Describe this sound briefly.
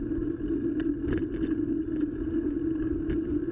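Steady loud rumble and rattle from a bicycle-mounted camera while riding, with a few sharp clicks. This is the mount noise that the rider apologises for.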